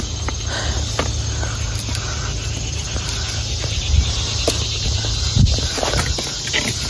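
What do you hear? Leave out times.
Footsteps and rustling on leaf litter and creek-bank ground, with small clicks and handling bumps.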